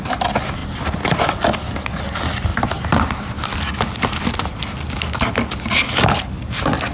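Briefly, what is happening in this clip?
Unboxing handling noise: a clear plastic tape seal being peeled off a cardboard box and the box being opened.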